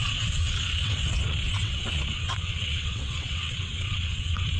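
A steady chorus of frogs calling after rain, with a low rumble underneath.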